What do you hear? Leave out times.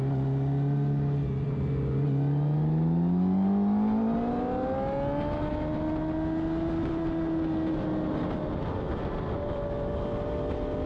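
Onboard motorcycle engine at track speed, with wind rushing over the microphone.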